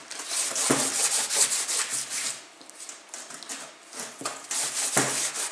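A cloth rag rubbing and wiping in strokes over a sanded, paper-covered plastic chair to clear off the dust, with a few sharp knocks against the chair.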